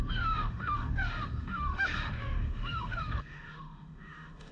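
Birds calling in a rapid series of short, sharp calls, about three a second, over a low rumble; the rumble drops away and the calls fade after about three and a half seconds.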